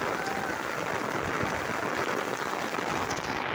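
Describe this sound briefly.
Rain falling steadily, an even hiss of drops.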